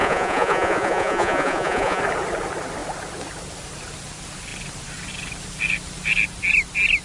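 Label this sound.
stream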